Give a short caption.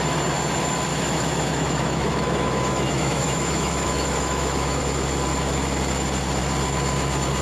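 Metra MP36PH-3S diesel-electric locomotive's EMD 16-645 two-stroke diesel running at full throttle (Notch 8) while standing still: a loud, steady drone with a thin high whine over it.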